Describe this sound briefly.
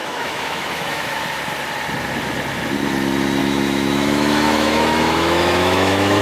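Vehicle engine revving up and down.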